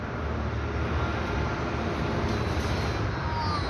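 Steady low rumbling background noise with a hiss on top, and faint voices in the second half.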